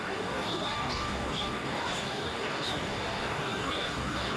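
Small birds chirping, short high calls repeating every second or so, over a background murmur of people's voices.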